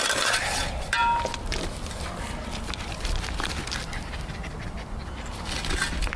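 Terriers panting and snuffling as they nose into a dug-out rat hole, with a short high whine a little over a second in.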